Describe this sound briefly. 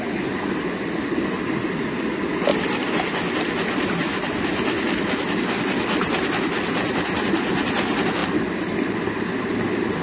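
Steady rushing noise of a gold highbanker's pump and running water, with a few sharp clicks.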